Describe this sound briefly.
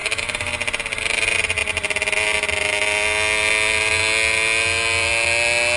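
Kawasaki KX65 two-stroke single-cylinder engine at race throttle, heard from on the bike.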